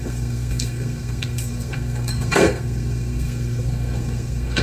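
Light ticks and taps of small objects being handled, with one sharp loud click a little over two and a half seconds in and a softer one near the end, over a low steady hum.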